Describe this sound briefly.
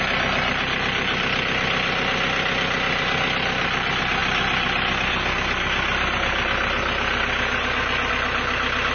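Tractor diesel engine idling steadily, heard close up.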